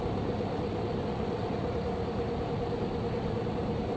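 Beechcraft Sundowner's four-cylinder Lycoming engine and propeller running steadily at reduced power on final approach, heard from inside the cabin as an even drone.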